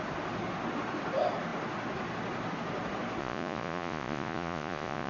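Steady background noise picked up by an open microphone on an online video call, with one short, brief tone just under one and a half seconds in.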